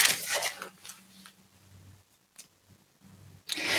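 Sheet of notepad paper rustling as it is rolled up in the hands, a short burst in the first second, then a faint steady hum; another short noisy burst comes near the end.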